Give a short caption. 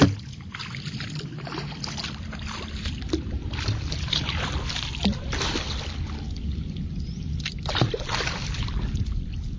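Kayak paddling: the paddle blades splash in and out of calm water again and again, with water dripping between strokes.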